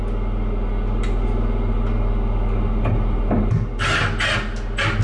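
Milwaukee FUEL cordless driver driving a screw through a cabinet hinge arm into a new plastic wall plug. The motor runs steadily for about four seconds, then comes several short, louder bursts near the end as the screw is driven in.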